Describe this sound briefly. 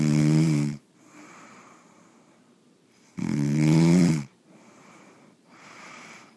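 A person snoring loudly.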